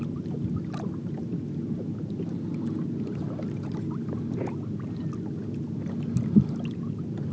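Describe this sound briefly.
A boat engine idling steadily, with light splashing and dripping water as a bluefish is held and stirred in the water alongside the hull.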